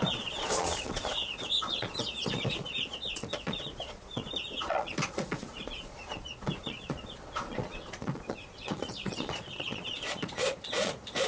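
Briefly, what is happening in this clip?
Week-old meat chicks peeping constantly in high chirps.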